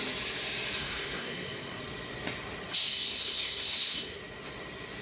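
Automatic paper baking-cup forming machine running with a steady hum, broken by two loud bursts of hissing air: one fades out about one and a half seconds in, and another starts about three seconds in and lasts just over a second.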